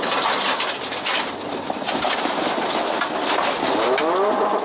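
2004 Mitsubishi Lancer rally car driven hard on a gravel stage, heard from inside the cabin: a steady rush of tyre and road noise with gravel rattling and clicking against the underbody. Near the end, the engine's revs rise and fall as the car comes back on the power.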